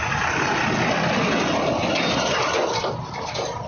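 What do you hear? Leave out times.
Diesel tractor pulling an empty trolley as it drives past close by.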